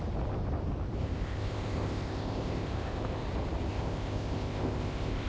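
Wind buffeting the microphone with a constant low rumble, over a steady wash of surf on the shore.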